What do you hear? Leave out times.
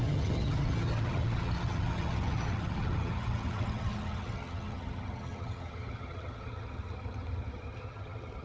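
Arriva regional diesel multiple unit, an Alstom Coradia LINT, pulling out of the station.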